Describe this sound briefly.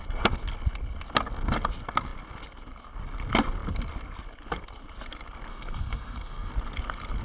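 Mountain bike riding fast over a dirt trail: a steady low rumble of wind and tyres, with sharp clicks and rattles as the bike goes over bumps.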